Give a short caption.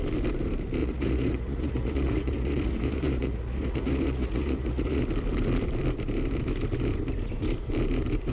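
Steady wind rumble buffeting the microphone of a camera riding on a moving bicycle, with no let-up.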